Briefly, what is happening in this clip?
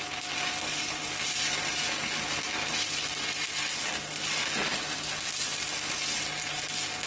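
Stick (MMA) welding arc from an inverter welder burning a coated electrode, crackling and sizzling steadily as the bead is laid.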